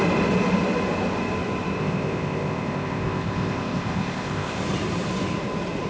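Trenord Caravaggio double-deck electric train moving slowly along the platform: a steady high electric whine over the rumble of its wheels.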